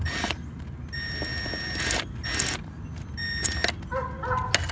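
Scattered light metallic clicks and scrapes of a Torx driver and small parts working in a metal fuel bowl, with a few brief squeaks, over a low steady hum.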